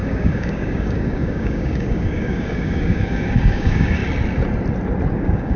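Wind buffeting the microphone, a steady low rumble, with a few soft thumps about three and a half seconds in.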